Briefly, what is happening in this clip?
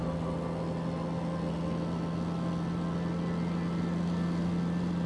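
Car engine and road noise heard from inside the cabin while driving, a steady even drone.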